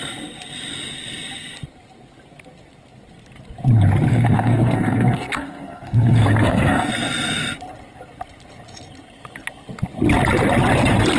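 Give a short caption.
Scuba regulator breathing close to the microphone.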